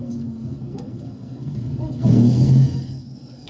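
JR 115 series electric train running slowly, heard from the cab, with a faint motor and gear whine falling in pitch early on. About two-thirds of the way through comes a loud rush of noise over a low hum, lasting under a second.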